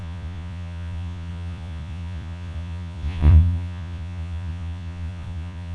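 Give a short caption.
Steady low hum of cath lab equipment.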